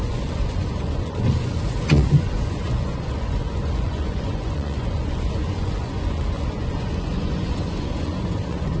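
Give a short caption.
Toyota Camry driving on rain-wet city streets: a steady low rumble of tyre and engine noise.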